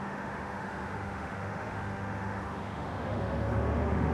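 Passenger boat's engine running with a steady low hum under a rushing noise, growing louder about three seconds in as the boat manoeuvres at a small dock.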